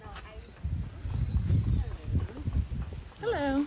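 Short snatches of a voice, one near the start and a stronger one near the end, over a low rumble with irregular thuds.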